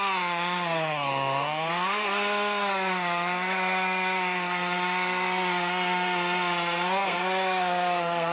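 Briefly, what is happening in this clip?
A two-stroke chainsaw runs at high revs through a felling cut, its pitch dipping a few times as the chain bogs in the wood.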